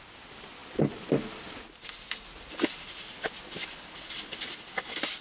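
Two dull knocks about half a second in, then white powder poured from a packet into a plastic bottle of water: a soft, grainy hiss with small clicks and crinkles for a few seconds.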